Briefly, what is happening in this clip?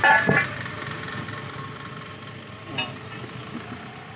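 Steel truck wheel rim and its lock ring being handled.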